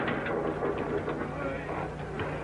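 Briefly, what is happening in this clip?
Animals bleating now and then over a murmur of indistinct voices in a busy street, on an old film soundtrack.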